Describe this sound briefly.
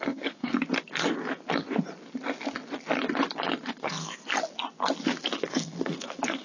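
Close-miked eating of an egg tart: bites and chewing, with the flaky pastry crust crunching and crackling in quick, sharp clicks throughout.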